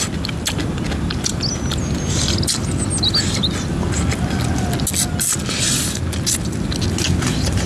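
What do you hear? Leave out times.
Close-miked eating: chewing and mouth smacking with irregular sharp clicks and crunches, over a steady low background rumble.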